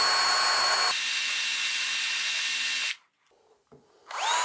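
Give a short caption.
High-speed handheld rotary tool whining as its grinding bit cuts into a piece of quartzite, taking off excess stone to grind flat faces.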